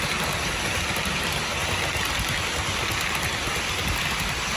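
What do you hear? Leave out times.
HO-scale model freight train running on the layout track, a steady rolling rumble and rattle of the cars' wheels.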